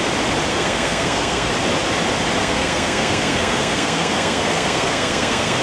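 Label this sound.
waterfall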